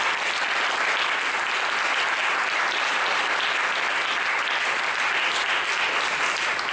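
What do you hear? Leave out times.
An audience applauding steadily.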